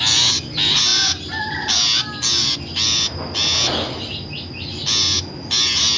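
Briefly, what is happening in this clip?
Long-tailed shrike (pentet) giving loud, harsh, rapid scolding calls in quick bursts over and over, as played on a bird-trapping lure recording.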